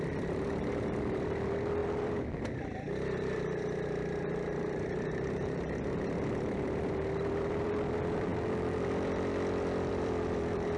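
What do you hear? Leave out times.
Rental go-kart engine running hard under the driver, its pitch rising and falling as the throttle works through the corners.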